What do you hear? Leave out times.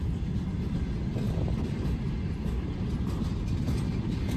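Freight train wagons rolling past close by: a steady, loud low rumble with scattered clicks from the wheels over the rails.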